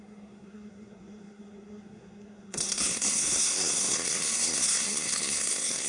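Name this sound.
welding arc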